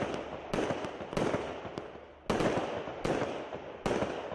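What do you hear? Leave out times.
A 64-shot 0.8-inch fireworks cake firing.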